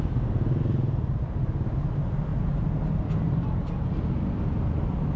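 Slow, congested road traffic: motorcycle and car engines running at low speed close by, a steady low engine sound.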